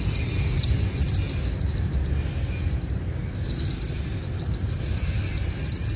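Insects chirring steadily in a high-pitched band, fading a little twice, over a steady low rumble.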